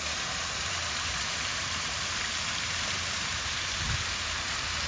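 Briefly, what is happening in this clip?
Pond spray fountain splashing steadily, an even watery hiss.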